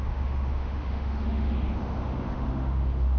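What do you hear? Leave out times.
A motor vehicle driving past.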